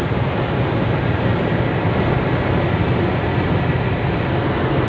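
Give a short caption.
Steady road and engine noise heard inside a moving car's cabin at motorway speed.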